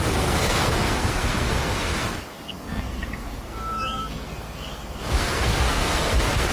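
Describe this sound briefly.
Outdoor ambience of wind and gently lapping lake water.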